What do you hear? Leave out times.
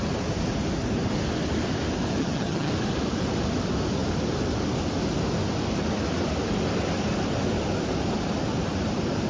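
Steady, loud roar inside the cargo hold of a military transport aircraft in flight with its rear ramp open: engine noise mixed with the rush of air past the open ramp.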